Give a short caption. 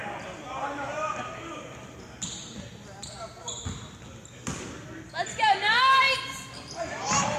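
Basketball bouncing on a gym's hardwood floor during a game, with voices echoing in the large hall.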